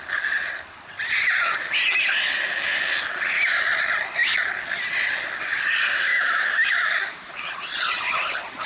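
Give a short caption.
Young white storks begging for food at the nest: a near-continuous chorus of shrill, wavering calls, with a couple of short breaks.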